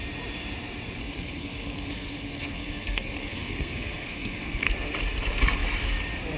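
Muffled, steady boat and water noise, with a few sharp splashes about four and a half to five and a half seconds in as a hooked wahoo thrashes at the surface beside the hull.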